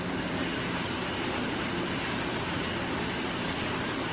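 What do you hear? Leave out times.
Corn mill machinery running: a loud, steady mechanical drone with a steady low hum underneath.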